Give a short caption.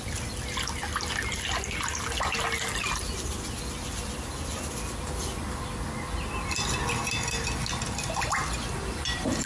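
Kitchen food-preparation sounds.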